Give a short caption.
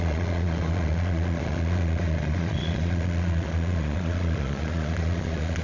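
Broken-down Batara Kresna railbus being towed across a street level crossing: a steady low rumble as the train rolls past.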